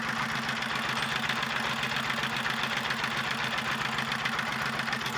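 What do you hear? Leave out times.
S1100 16 hp single-cylinder diesel engine, converted to direct injection with a long injector nozzle, running with an even knocking beat.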